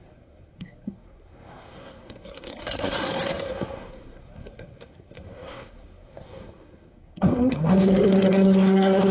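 Motorized SMD component counter starting up: its motor spins up with a short rising whine about three-quarters of the way through, then runs with a steady hum as it winds the component tape off the reel. Before that, a softer brief whir of the reel being handled.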